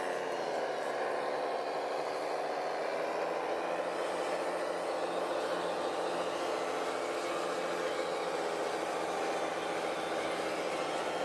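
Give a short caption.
1:14 scale radio-controlled trucks running through mud: steady motor and engine sound with held whining tones.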